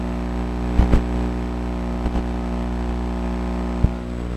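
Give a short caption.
Small engine of a radio-controlled model car idling steadily.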